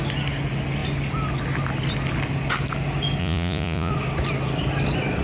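Outdoor rural ambience of small animals calling: a high chirp repeating about four times a second with scattered short chirps, over a low steady hum that stops near the end. One sharp click about two and a half seconds in.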